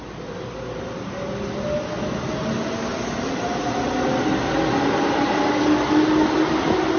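Keihan electric commuter train moving along the platform and gathering speed. Its motor whine rises steadily in pitch and grows louder over the rumble of wheels on the rails, with a single click about six and a half seconds in.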